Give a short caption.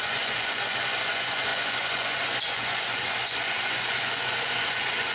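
Tyco US-1 slot truck and its operating log-loading bulldozer accessory running, a steady whirring of small electric motor and plastic gears.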